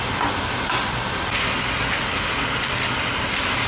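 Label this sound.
stirring spoon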